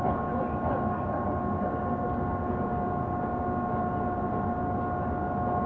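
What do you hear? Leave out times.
Steady hum inside a commuter train car, with two steady whining tones over a low rumble and a few faint knocks.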